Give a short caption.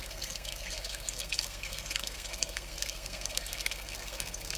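Steady trickle of running water, full of fine crackles, over a low steady hum.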